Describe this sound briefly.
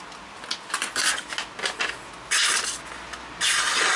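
A handmade hunting knife slicing through sheets of paper, cut after cut, testing the sharpness of its edge. About two dozen separate cuts.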